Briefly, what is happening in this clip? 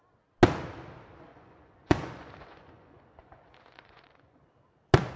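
Aerial firework shells bursting overhead: about eight sharp bangs in three groups, each echoing away.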